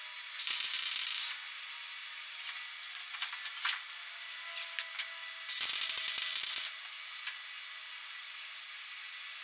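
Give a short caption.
MIG welder tack-welding a sheet-steel patch panel into place.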